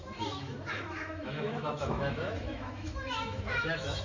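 Children's voices in the background: children playing and calling out, several high voices overlapping.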